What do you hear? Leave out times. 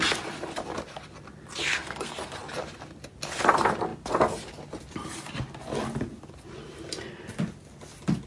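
Pages of a large illustrated hardback book being turned by hand, with a papery rustle and swish each time a page is turned, several times.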